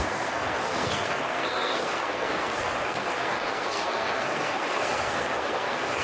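Slow, shallow mountain stream flowing with a steady, soft wash of water, with a brief high chirp about two seconds in.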